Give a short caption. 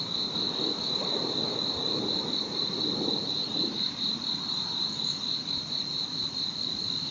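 An insect trilling without a break at one steady high pitch, in a fast pulsing rhythm, over a low rumble of wind with a couple of brief low thumps.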